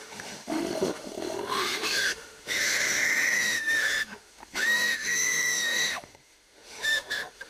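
Wild pig squealing while held by hunting dogs: two long, high, steady squeals and a short one near the end, with rougher grunting squeals before them.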